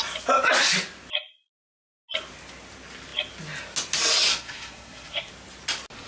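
A person's loud sneeze-like burst about half a second in, then the sound cuts out completely for about a second. Scattered small clicks and a short hiss follow.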